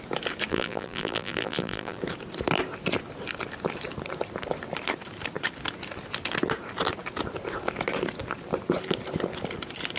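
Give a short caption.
A person chewing raw cucumber: irregular crisp crunches.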